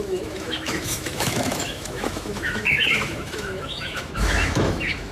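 A dove cooing softly in low, repeated coos, with a brief knock about four and a half seconds in.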